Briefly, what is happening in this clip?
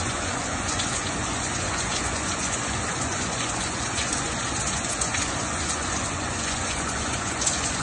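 Steady rain falling on a wet porch and street, an even wash of noise with scattered louder drops.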